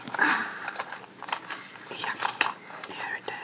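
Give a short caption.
Die-cast car blister pack being torn open by hand: cardboard backing ripping and the plastic blister crinkling and cracking in irregular sharp snaps.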